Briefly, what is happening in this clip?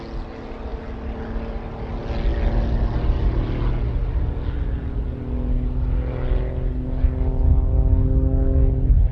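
Pitts Special S2S aerobatic biplane's piston engine and propeller in display flight, its note sinking and rising over and over as it climbs, dives and tumbles.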